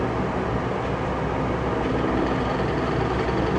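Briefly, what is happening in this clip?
Steady background hiss and low hum of room noise, even throughout, with no distinct events.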